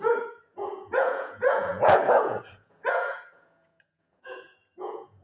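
Dog barking repeatedly, about ten short barks: a loud run in the first half, then fainter barks in the second half.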